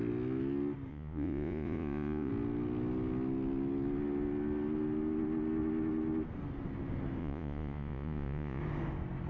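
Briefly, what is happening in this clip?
Honda motorcycle engine heard from the rider's seat, pulling up through the gears.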